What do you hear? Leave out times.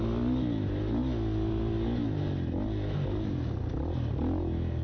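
KTM dirt bike engine being ridden hard, its revs rising and falling over and over as the rider opens and closes the throttle.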